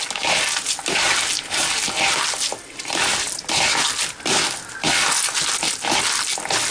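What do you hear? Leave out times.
A bare hand squeezing and kneading raw pork filling with shredded ginger, onion and bamboo shoot in a bowl.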